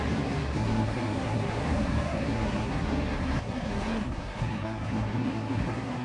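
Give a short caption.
Double-decker buses running past, a loud, steady engine and traffic rumble.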